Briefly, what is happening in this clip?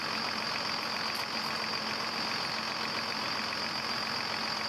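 Engine idling steadily, a constant hum with no change in speed.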